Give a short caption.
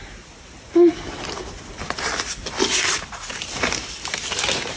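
Sheets of painted paper rustling and crinkling as they are handled.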